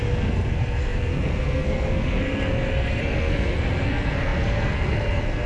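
Steady rumble of wind on the microphone and tyre noise from a moving mountain bike, with a faint tone slowly rising in pitch through the middle.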